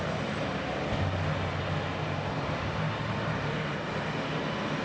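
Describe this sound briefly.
Saab JAS 39 Gripen D's single Volvo RM12 turbofan running on the ground: a steady jet rumble with a high turbine whine.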